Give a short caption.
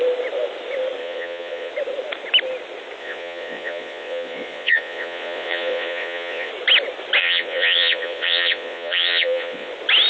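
Osprey calling: sharp, short whistled chirps in several bursts of a few rapid notes, separated by pauses. A faint steady hum runs underneath.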